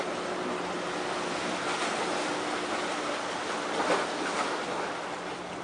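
Steady rushing noise of the sea shore, with a faint steady low hum underneath.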